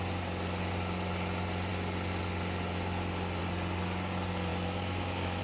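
Diesel engines of a Mahindra Arjun Ultra-1 tractor and a Sonalika tractor running at steady revs: a loud, even low drone that does not change.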